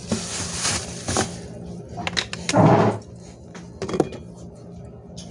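Plastic bag crinkling, then one short loud sound about two and a half seconds in, followed by a few light knocks and clicks, over a steady low hum.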